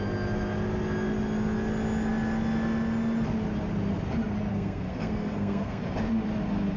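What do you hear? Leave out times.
Turbocharged Ford EcoBoost race-car engine heard from inside the cockpit under hard acceleration on track, the revs climbing in long pulls and falling away several times before building again.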